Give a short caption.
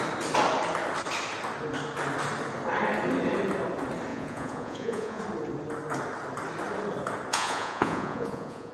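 Table tennis rally: a celluloid-type ball clicking sharply off rubber paddles and bouncing on the table, in irregular strings of quick hits with short pauses between points.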